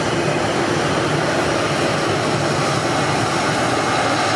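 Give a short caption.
Jet airliner engines running, a steady loud rush with a few held whining tones.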